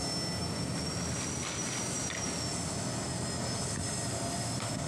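Steady low mechanical hum with a thin, high, steady whine above it, broken by a few light taps.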